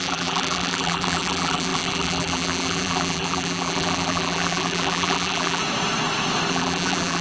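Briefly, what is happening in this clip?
Piper PA-46-500TP Meridian's Pratt & Whitney PT6A turboprop starting up: a high turbine whine rises slowly in pitch as the engine spools up, the sound growing louder.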